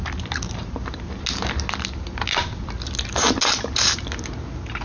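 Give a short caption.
Lobster being eaten by hand.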